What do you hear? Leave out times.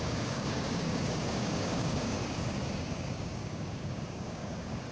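Sea surf breaking and washing over a sand beach.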